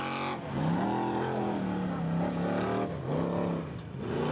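Four-cylinder turbocharged Formula Offroad buggy engine revving hard on a steep sand hillclimb. The revs rise and drop several times: a dip about half a second in, another near three seconds, and one about four seconds in.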